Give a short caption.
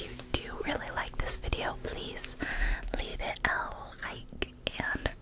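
A woman whispering close to the microphone, her soft speech dotted with small sharp clicks.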